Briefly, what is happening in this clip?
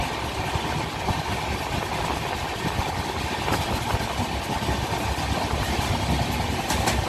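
Passenger train running, heard from on board: a steady rumble of wheels on the rails.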